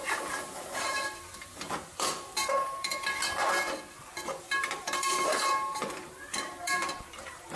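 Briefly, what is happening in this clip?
A metal spoon stirring and scraping mutton trotters in tomato masala inside an aluminium pressure cooker, with repeated irregular clinks against the pot that ring out briefly.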